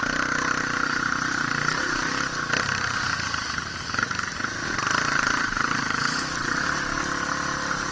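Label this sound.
motorcycle engine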